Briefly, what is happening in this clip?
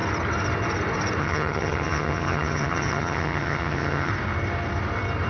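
Helicopter engine and rotor noise heard from inside the open cabin, a loud, steady din.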